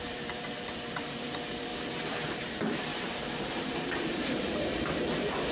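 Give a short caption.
N scale model train running through number 4 turnouts: a steady low hum and hiss with scattered light clicks as the wheels pass over the track.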